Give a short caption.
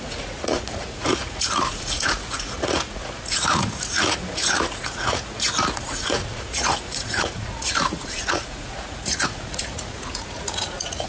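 Hard, clear ice cubes being bitten and crunched between the teeth.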